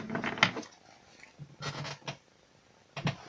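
Light handling noises at a tabletop: a run of soft rustles and taps near the start, then two shorter clusters later, with quiet gaps between.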